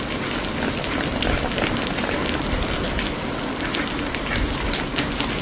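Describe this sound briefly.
Steady rain falling, a dense patter of drops on a hard surface.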